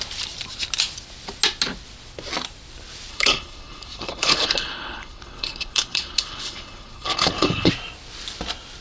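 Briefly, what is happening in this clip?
Light clicks and knocks as the fence charger's cover is handled and screws are set in place.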